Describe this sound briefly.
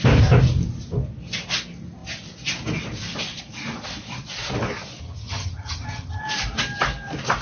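Craft materials being handled on a plastic-covered table: soft rustling and light taps as a sheet of sinamay fibre is laid over burlap mesh and smoothed flat.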